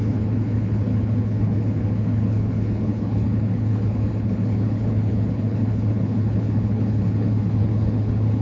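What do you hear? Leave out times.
A steady low machine hum at a constant level, with no bird calls standing out.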